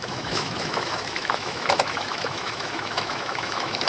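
Seawater trickling and dripping from a freshly hauled lobster pot, with a few faint clicks and knocks as the pot is handled.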